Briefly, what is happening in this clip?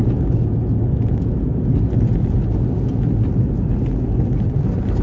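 Car cabin noise while driving on a wet road: a steady low rumble of engine and tyres.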